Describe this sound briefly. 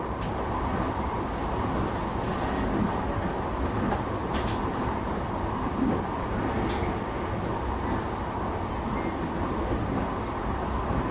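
Cabin running noise of a JR E233-5000 series electric train: a steady rumble of wheels on rail, broken by a few sharp clicks.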